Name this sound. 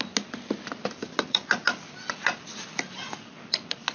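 pliers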